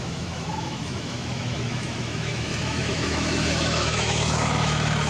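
A motor vehicle passing: a steady engine hum and a rushing hiss that grow louder to a peak about four seconds in, then start to fade.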